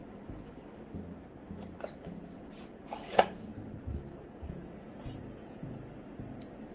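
Watch presentation box being handled and opened by hand: faint rubbing and light taps of the box, with one sharper tap about three seconds in.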